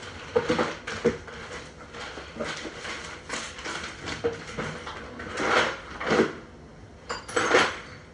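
Hard objects being handled: a few sharp knocks and clatters, then louder scraping or rustling handling noises later on.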